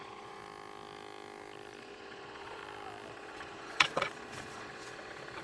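Model W6 tram's small electric motor running at crawling speed on low power with a steady hum, the power too low to keep its lights steady. Two sharp clicks about three and a half seconds in, and a light regular ticking near the end.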